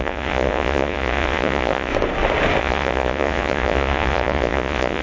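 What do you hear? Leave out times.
Fireworks finale barrage: many aerial shells bursting in quick succession, a dense, unbroken crackle over a continuous low rumble of booms.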